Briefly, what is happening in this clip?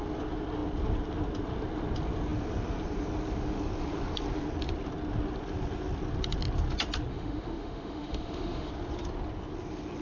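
Mountain bike riding along a paved path, heard from a handlebar-mounted camera: a steady hum of the rolling tyres over low wind rumble, with a few brief clicks and rattles from the bike.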